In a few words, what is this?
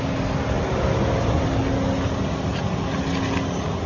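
car engine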